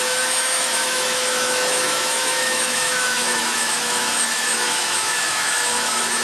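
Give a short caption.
Hand-held electric sander running on pine floorboards, a steady motor whine with a hiss of abrasive on wood; its pitch wavers slightly as it is worked across the boards.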